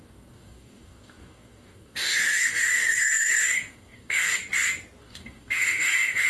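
A small whistle blown in shrill, breathy toots: one long blow of about a second and a half, two quick short ones, then another longer one near the end.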